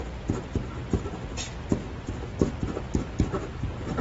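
Felt-tip marker writing a line of words by hand: faint, short strokes, several a second.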